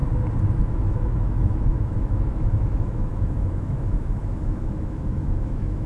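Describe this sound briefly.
Inside the cabin, a 2022 Infiniti QX55's 2.0-litre variable-compression turbocharged four-cylinder pulls away under acceleration.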